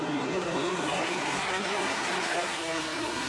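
Racing truck engines running on a dirt oval, the main engine note sliding slowly down in pitch.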